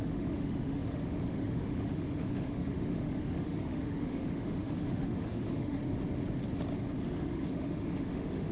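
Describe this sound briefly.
Open tractor's engine running steadily while it pulls a field drag to smooth a freshly seeded field.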